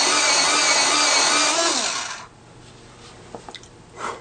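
Electric pencil sharpener grinding down a wooden pencil, its motor whining steadily; the whine drops and the grinding stops about two seconds in, followed by a few faint clicks.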